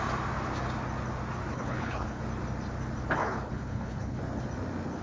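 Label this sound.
engine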